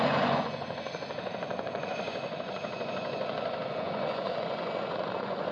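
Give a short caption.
Helicopter in a hover-taxi during an external-load lift.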